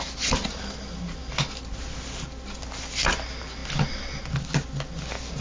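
A deck of tarot cards shuffled by hand: quiet rustling with a handful of short, sharp card snaps at irregular moments, the loudest about three seconds in.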